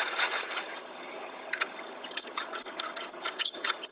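Soft rubbing of a paper towel on a brass case, then a hand chamfer tool twisting in the mouth of a .308 Winchester brass case. The tool gives a run of short, high squeaks and clicks as its blade shaves the inside edge of the neck, the loudest near the end.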